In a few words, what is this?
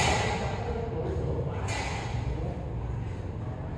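hammer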